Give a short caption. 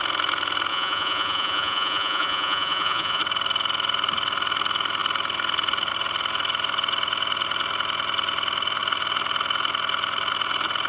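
Small toy live-steam engine running steadily at speed, with a fast, even beat from its cylinder and flywheel.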